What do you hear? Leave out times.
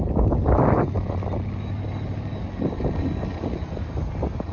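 Chevrolet S10 pickup being test-driven: an uneven engine rumble with crackles while it moves at low speed.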